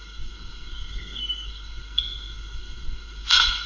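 A computer keyboard key pressed once, a short sharp click about three and a half seconds in, over faint low hiss.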